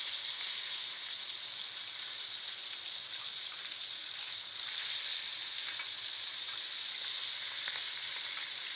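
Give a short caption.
Chicken pieces frying in oil in a steel pan, a steady sizzle throughout.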